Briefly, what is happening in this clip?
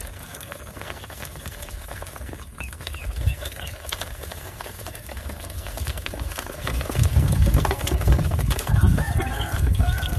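Ducklings peeping continuously in a metal bowl, with many short, high rising chirps.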